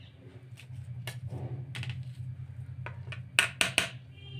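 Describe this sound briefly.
A metal spoon chopping and mixing boiled potatoes in a steel plate, clinking against the plate.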